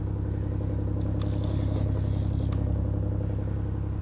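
Sportfishing boat's engine running steadily, a low even drone, with two faint clicks about a second and a half apart.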